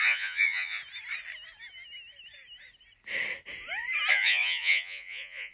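A dog whining in high-pitched, warbling whines that waver up and down in pitch, in two long stretches with a short breathy huff between them about three seconds in.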